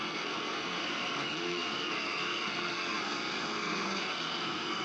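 A noise-rock band playing a wall of distorted noise: a steady, dense roar with a thin high whine held through most of it.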